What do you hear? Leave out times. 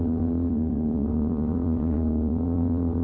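Can-Am ATV engine running at steady trail speed, its pitch dipping and picking up again a few times as the throttle is eased off and reopened.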